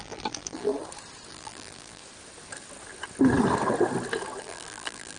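Water noise picked up by an underwater camera, faint and even, with a sudden louder burst of water sound about three seconds in that fades over about a second.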